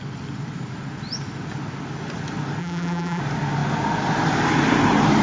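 A passing road vehicle's engine and tyre noise, a low hum that grows steadily louder from about halfway through as it approaches.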